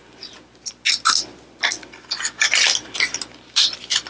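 Cosmetic packaging handled out of sight: a run of short, faint rustles and clicks as a lipstick is put down and the next product is picked up.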